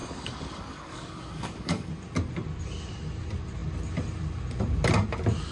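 Scattered knocks and thuds in a van's steel load area, the loudest about four and a half seconds in, over a low rumble that builds from about one and a half seconds in.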